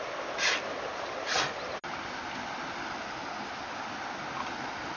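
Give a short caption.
Scattered, irregular knocks and light scrapes of manual building work over a steady background hiss.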